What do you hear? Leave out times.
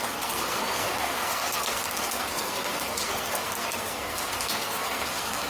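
Steady rain pattering, a dense even hiss of fine drops.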